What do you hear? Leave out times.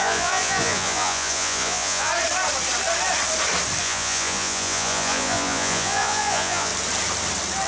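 Steady rushing hiss of a fire hose spraying water over the low hum of a fire engine.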